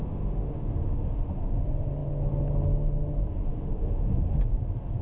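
BMW 335i's turbocharged straight-six with an AC Schnitzer rear silencer, pulling steadily in second gear: a steady exhaust drone over road noise, heard from inside the cabin with a window partly open. The drone eases slightly about three and a half seconds in and comes back near the end.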